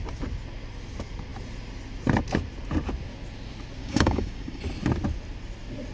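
Hard plastic knocks and rattles as a 2014 Honda Accord's instrument cluster, its screws already out, is worked loose from the dashboard by hand: a handful of short clunks from about two seconds in, the loudest about four seconds in, over a steady low hum.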